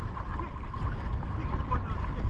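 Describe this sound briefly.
Horses wading chest-deep through shallow sea water, a steady rush and splash of water churned by their legs, with wind buffeting the microphone.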